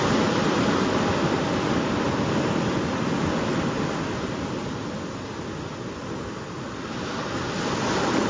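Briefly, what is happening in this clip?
Pacific Ocean surf washing onto a sandy, rocky beach.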